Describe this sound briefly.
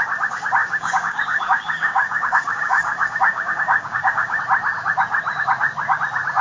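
A dense chorus of calling frogs, a fast, even pulsing that never pauses, with a few faint, short, high chirps now and then.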